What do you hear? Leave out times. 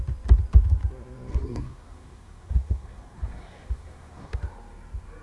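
Computer keyboard keystrokes and mouse clicks close to the microphone, scattered irregularly, with dull low knocks among them.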